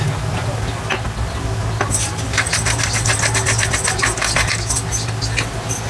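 Hand-twisted pepper grinder cracking peppercorns: a rapid, irregular run of short dry clicks that starts about one and a half seconds in and lasts some three seconds, over a steady low hum.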